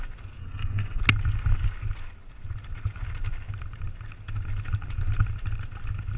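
Mondraker Vantage hardtail mountain bike descending a steep, rocky singletrack: tyres rolling over stones, with rattles and sharp knocks from the bike, the loudest about a second in, over a constant wind rumble on the helmet camera's microphone.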